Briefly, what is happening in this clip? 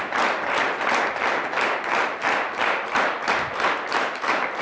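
Studio audience applauding.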